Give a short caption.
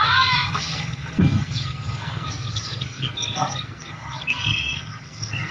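Birds chirping.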